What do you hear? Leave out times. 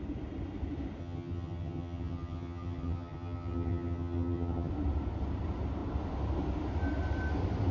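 DC Streetcar tram approaching and passing close by: a low rumble of motors and wheels that grows louder as it nears.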